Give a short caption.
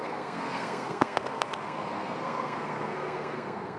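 Street ambience of steady traffic noise.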